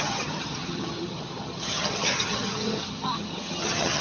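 Small waves washing onto the bay shore, with two stronger surges about two seconds apart. Faint voices are in the background.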